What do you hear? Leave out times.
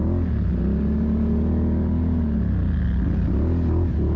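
ATV engine running on the trail, its pitch rising and falling with the throttle.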